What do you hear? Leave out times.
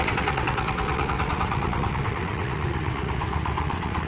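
Engine of a home-built mobile sawmill vehicle running steadily with a fast, even firing beat as it is driven on a road test.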